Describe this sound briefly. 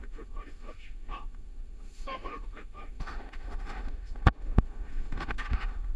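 Indistinct voices of people talking, over a steady low rumble, with scattered short knocks and clicks.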